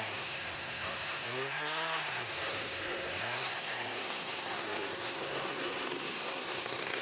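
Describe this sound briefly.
Chainsaw cutting through a wooden pole.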